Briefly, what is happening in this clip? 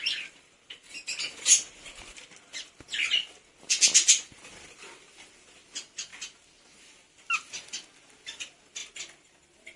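Aviary budgerigars and cockatiels calling in irregular bursts of chirps and squawks.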